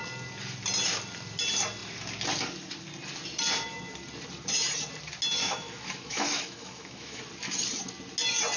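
Metal spatula scraping and clinking against a metal kadai as diced potatoes, tomato and spices are stirred and fried, about one ringing clink a second, over a faint frying sizzle.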